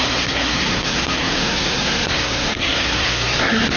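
Steady hiss and faint hum of an old lecture-film soundtrack, with a few faint, scattered clicks.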